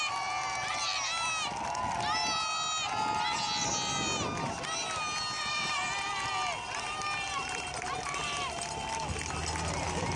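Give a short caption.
Roadside crowd shouting and calling out, many voices overlapping.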